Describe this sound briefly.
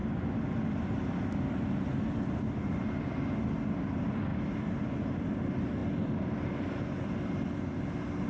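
Combine harvester working in wheat: a steady drone of engine and threshing machinery with a constant hum.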